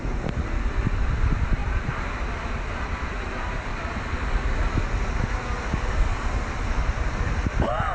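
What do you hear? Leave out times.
Steady rushing noise.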